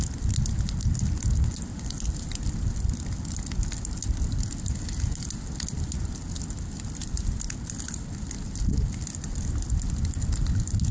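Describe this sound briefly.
Brushwood bonfire burning, crackling with frequent sharp pops over a steady low rumble.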